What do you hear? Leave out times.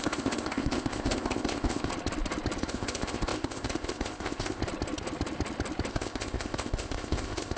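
Crossley hopper-cooled stationary engine running steadily, with a fast, even beat of firing strokes.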